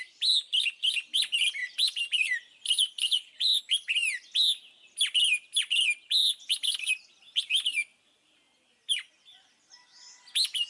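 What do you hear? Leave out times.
Red-whiskered bulbul calling: phrases of quick, downward-sliding chirps separated by short pauses.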